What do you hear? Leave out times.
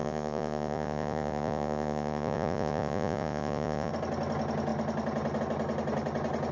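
Domestic sewing machine running steadily at speed while free-motion quilting, with the stitch length set to zero.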